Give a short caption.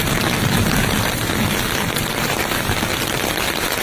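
Steady rain falling on pavement, an even hiss of drops, with a soft low rumble swelling now and then.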